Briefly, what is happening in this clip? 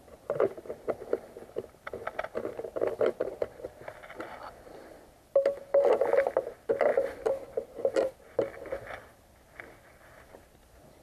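Plastic fuel jug and its flexible spout being handled.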